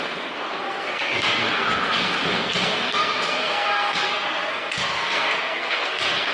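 Ice hockey game in play: repeated sharp clacks and thuds of sticks, puck and players against the boards, over rink noise with voices calling out.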